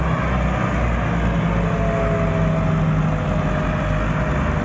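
Massey Ferguson 385 tractor's diesel engine labouring under heavy load, a steady low throbbing as it hauls a loaded sugarcane trolley that the rough road keeps it from pulling freely.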